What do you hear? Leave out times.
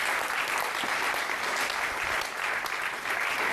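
A seated audience applauding steadily, many hands clapping at once.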